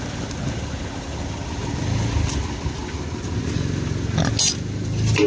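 Steady low rumble of wind and handling on the microphone. Then, in the last second and a half, a few sharp knocks and clinks from a thin aluminium feeding bowl being picked up and handled.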